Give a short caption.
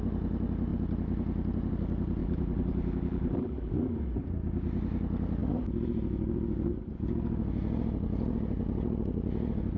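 Yamaha R1 sportbike's inline-four engine under way.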